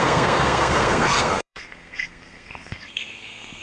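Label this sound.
ocean waves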